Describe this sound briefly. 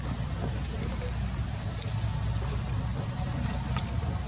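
Steady high-pitched chorus of insects, two even tones held without a break, with a few sharp clicks.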